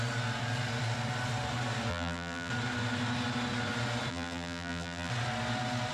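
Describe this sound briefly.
Several gas backpack leaf blowers running together, a loud steady drone as they blow leaves.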